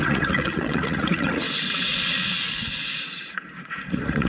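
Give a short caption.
Scuba diver breathing through a regulator underwater.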